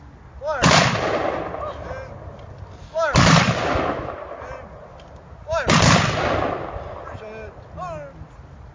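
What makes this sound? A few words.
rifle volley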